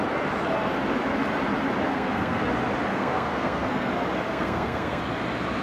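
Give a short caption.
Town street ambience dominated by road traffic: cars passing steadily, one swelling louder in the latter half before it fades.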